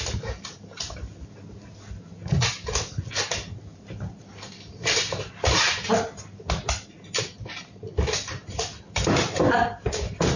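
A Glen of Imaal Terrier giving short whimpers, the loudest about nine seconds in, among scattered light taps and clicks.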